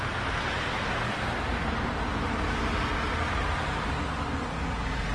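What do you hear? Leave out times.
Road traffic: cars driving by, with engine hum and tyre noise that swell and fade as vehicles pass.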